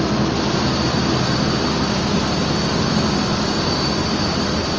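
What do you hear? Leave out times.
Aluminum seine skiff's engine running steadily under heavy load against a tow line, its propulsion churning the water, with a constant high whine over the engine and water noise.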